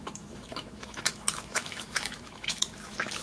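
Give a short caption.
Close-miked eating: a person chewing a mouthful of spicy stir-fried pork (jeyuk bokkeum) and rice, with many small irregular wet clicks and crunches.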